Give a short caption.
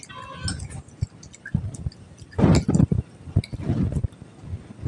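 Metal spoon clinking and scraping on a glass plate.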